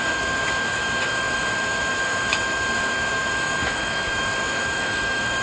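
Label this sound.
air blower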